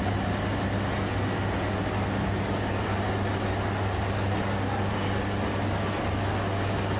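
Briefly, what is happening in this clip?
Steady low hum and rushing noise of running bakery machinery.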